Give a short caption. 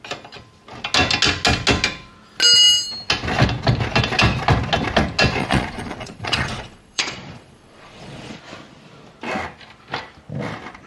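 Hand tools and metal parts clicking and clanking while bolts are worked loose on a car's front hub and suspension. The sounds come as scattered clicks.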